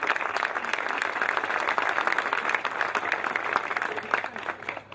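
Audience applauding, many hands clapping at once, dying away about five seconds in.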